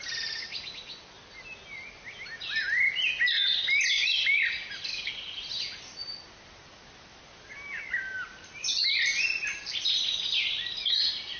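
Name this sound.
bird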